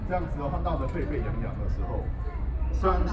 Qingdao E. Rd., Taipei City - Protest
Walking through the site in protest, People and students occupied the Legislature
Binaural recordings